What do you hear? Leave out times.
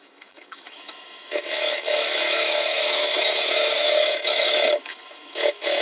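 Half-inch bowl gouge with a 40/40 grind cutting wet, green black walnut on a spinning lathe, a steady scraping hiss of shavings coming off.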